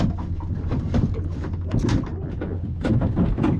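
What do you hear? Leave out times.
Irregular knocks and clattering of gear being handled on a small boat's deck as the landing net is grabbed, over a steady low hum.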